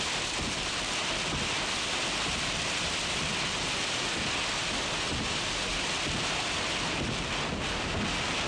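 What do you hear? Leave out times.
Heavy downpour hitting a car's windshield and roof in strong wind, heard from inside the car: a loud, steady, dense hiss that hardly changes.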